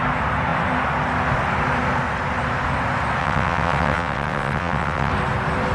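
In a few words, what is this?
model airplane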